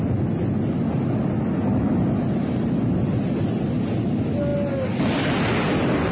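Loud, steady storm noise: strong wind buffeting the microphone with a deep rumble. About five seconds in, a brighter hiss joins it.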